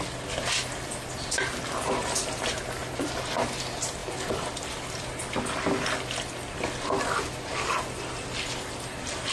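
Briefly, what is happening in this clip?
A spatula stirring and folding washed basmati rice into chicken masala in a metal pot, with irregular knocks and scrapes against the pot's sides.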